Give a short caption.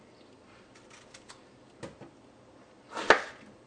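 Kitchen knife cutting eggplant pieces and knocking on a plastic cutting board. Three clear knocks.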